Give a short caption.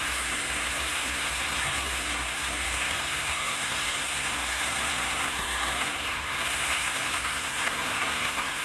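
Saker 4-inch battery-powered mini chainsaw cutting through an oak log, its electric motor and chain running steadily under load in hardwood.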